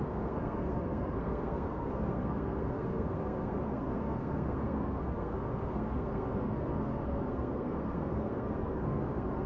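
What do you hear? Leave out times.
Steady cabin noise of a Canadair CRJ200 in flight: a constant low rush of airflow and its rear-mounted GE CF34 turbofan engines, with a faint high steady whine.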